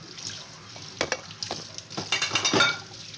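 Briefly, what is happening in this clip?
Tap water running into a kitchen sink while dishes are washed by hand.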